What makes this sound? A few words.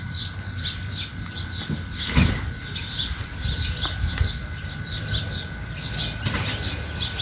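bird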